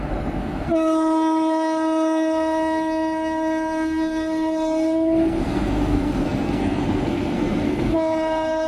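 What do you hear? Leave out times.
Electric locomotive's horn sounding a series of long blasts.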